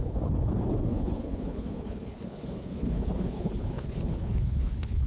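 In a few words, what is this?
thunder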